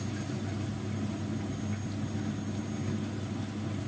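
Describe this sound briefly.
A steady low mechanical hum over masala frying in a pot on a gas stove.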